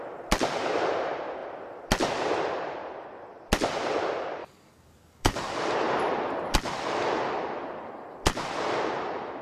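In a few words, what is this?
rifle gunshots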